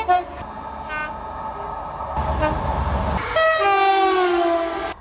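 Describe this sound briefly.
A run of British passenger train horns, several separate two-tone blasts, with the noise of trains running past the platform between them.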